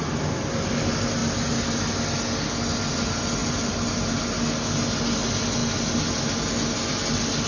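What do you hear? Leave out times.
HüllerHille NBH 170 machining center running a rough boring cut with a roughing head and carbide insert, about 3 mm per side at 200 rpm. A steady machine hum runs under the hiss of flood coolant spraying onto the bore.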